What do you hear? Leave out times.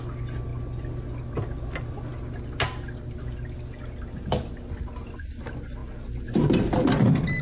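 Air fryer running with a steady low hum, with scattered small ticks and pops.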